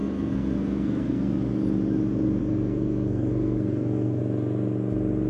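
Sheriff's motorboat running at speed on the river, its engine a steady drone.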